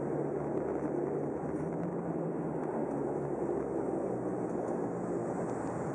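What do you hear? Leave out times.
Steady cabin noise of an ATR 72 turboprop rolling on the ground after landing: an even rumble from the engines and propellers.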